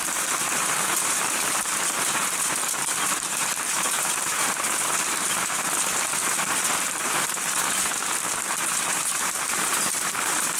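Heavy rain pouring down in a thunderstorm: a dense, steady hiss full of countless pattering drops, with no letup.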